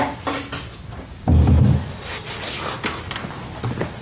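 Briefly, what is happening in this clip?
Kitchen handling sounds: rustling and scraping, a few soft knocks, and two heavier thuds.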